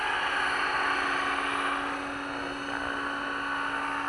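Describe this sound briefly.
500-size RC helicopter, a T-Rex 500 clone, hovering and flying low, giving off a steady mechanical whine from its rotor head and drivetrain. Several of the tones in the whine drift up and down in pitch.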